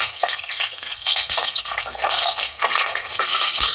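Mustard seeds sputtering in hot coconut oil in a steel pot: faint, irregular small pops and ticks, the start of a mustard-seed tempering. Two deeper knocks come about one and a half seconds in and near the end.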